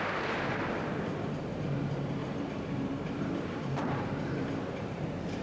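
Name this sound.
crowd applause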